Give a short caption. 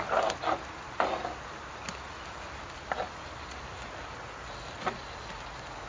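Food sizzling faintly and steadily in a cast iron pan on a wood-burning stove, with occasional sharp crackles.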